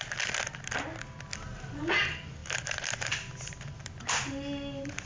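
A 3x3 Rubik's cube being turned rapidly by hand, its plastic layers clicking and clacking in quick flurries. A young child's voice makes two brief sounds, one about two seconds in and one near the end.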